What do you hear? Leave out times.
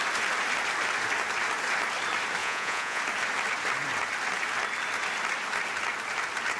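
A large audience applauding steadily.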